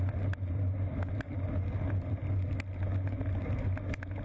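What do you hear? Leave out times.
Steady low drone and rumble of a seat-post-mounted GoPro Hero 2 in its waterproof housing as a bicycle rolls along a wet paved path, with many small clicks and knocks running through it.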